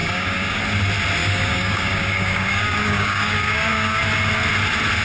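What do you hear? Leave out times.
Polaris snowmobile engine running under way along a groomed trail, its pitch rising and falling with the throttle.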